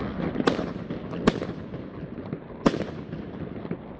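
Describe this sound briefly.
Polish firecrackers (Polenböller) going off one after another: about ten sharp, loud bangs at uneven spacing, the biggest ones trailing off in a short rumble.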